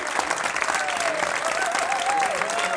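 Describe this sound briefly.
Theatre audience applauding, with a few voices calling out over the clapping.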